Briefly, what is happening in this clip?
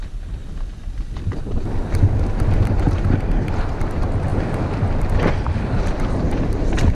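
Wind rushing over the camera microphone and mountain-bike tyres rumbling on a dirt trail during a fast downhill run, with scattered sharp clacks from the bike over bumps.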